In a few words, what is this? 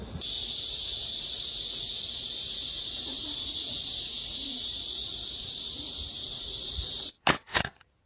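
insects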